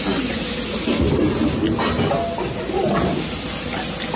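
Irregular tableware clatter with a few sharp clicks, over a steady room background.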